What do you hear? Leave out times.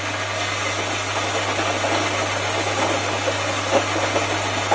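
Hotpoint HF8B593 front-loading washing machine tumbling wet laundry during its final rinse, the drum turning and water sloshing over a steady low hum.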